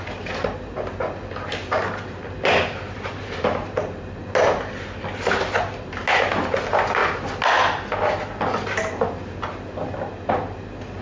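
Plastic parts of a TP Toys 4-in-1 toddler trike knocking and clicking as it is handled, lifted and turned around during assembly. A run of irregular knocks, the loudest about two and a half, four and a half and seven and a half seconds in.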